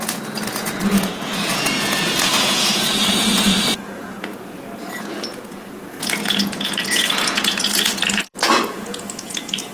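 Hot cooking oil sizzling in a pan. About six seconds in, spices tipped into the oil for tempering crackle and pop in a dense run, and scattered crackles go on to the end.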